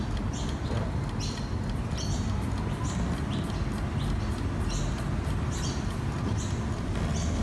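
Singing birdcage clock's mechanical songbird chirping: short, high, squeaky whistled chirps repeating irregularly about one or two a second, over a low rumble.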